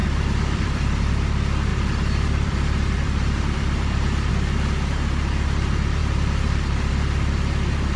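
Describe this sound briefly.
Macwester Seaforth motor-sailer's inboard engine running steadily under way, a constant low hum heard from inside the wheelhouse.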